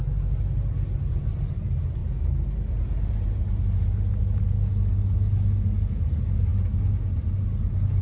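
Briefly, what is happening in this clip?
Twin Yamaha 250 hp outboard engines running at low power as a steady low rumble, heard from inside the boat's cabin, while the joystick spins the boat in its own circle.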